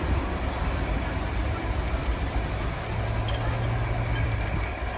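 VR Class Dr13 diesel locomotive and its train running away down the track: a low, steady rumble, with an engine hum that holds steady from about two and a half to four and a half seconds in.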